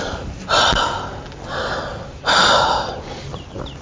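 A woman breathing heavily and gasping in distress, with two loud breathy gasps about a second and two and a half seconds in and a weaker breath between them.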